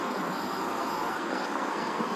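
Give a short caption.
Creek water running steadily, with insects chirping in a steady, even rhythm on top.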